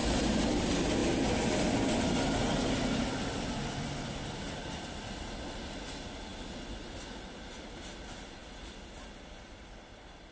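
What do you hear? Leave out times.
SNCB class 62 diesel locomotive running light: a low engine hum and wheel rumble, with clicks of the wheels over rail joints and points.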